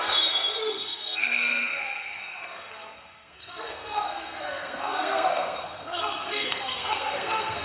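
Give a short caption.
Basketball bouncing on a hardwood gym floor, with voices calling out and echoing in the big hall.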